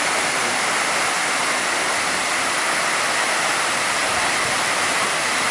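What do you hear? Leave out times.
Tall freefall waterfall plunging into a pool: a loud, steady rush of falling water that does not change.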